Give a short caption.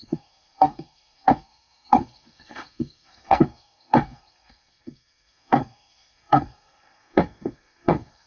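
A machete chopping into a length of green bamboo.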